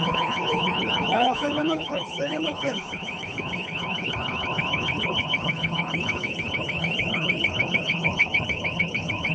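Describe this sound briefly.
A high, fast-warbling siren tone, held steady the whole time.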